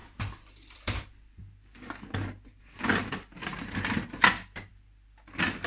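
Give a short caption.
Hard plastic Playmobil toy vehicle parts being handled and fitted together: irregular clicks, taps and rattles of plastic on plastic, coming in clusters with short quiet gaps.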